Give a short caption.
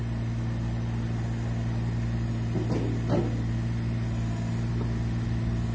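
LiuGong 9027Z mini excavator running steadily as it tracks and slews.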